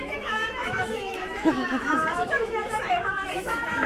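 Indistinct chatter of many overlapping voices, children's voices among them.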